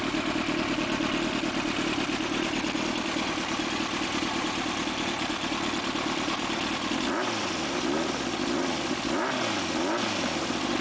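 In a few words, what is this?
motorcycle engine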